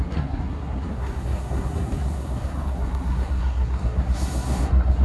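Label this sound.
train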